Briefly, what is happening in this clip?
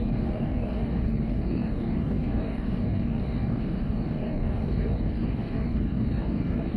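Steady cabin noise of an Airbus A320neo airliner on final approach, with its Pratt & Whitney geared turbofan engines and the rush of air giving an even low rumble and a faint steady high whine.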